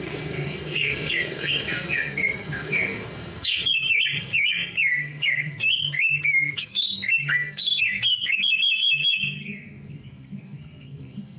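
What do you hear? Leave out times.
Caged cucak ijo (green leafbird) singing loud, fast chattering phrases of sliding, whistled and clicking notes, in four bursts with short pauses between them. A steady low hum runs underneath.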